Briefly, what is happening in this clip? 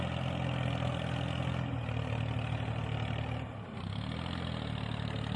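An engine running steadily at an even pitch.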